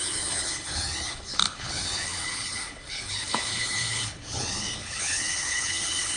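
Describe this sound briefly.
Electric motors and gears of a small LEGO Mindstorms robot whining as it drives.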